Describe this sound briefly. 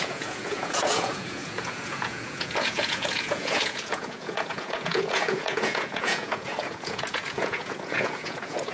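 A dog eating from a bowl.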